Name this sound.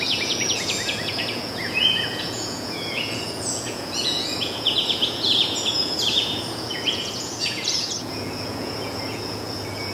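birds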